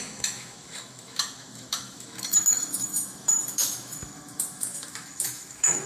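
Spiral metal shower hose and chrome shower fittings clinking and rattling as they are handled, a string of sharp, irregular metallic clicks.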